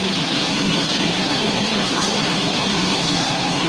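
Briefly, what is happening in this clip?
Steady driving noise inside a car, played back from a videotape over courtroom speakers, with a few faint clicks.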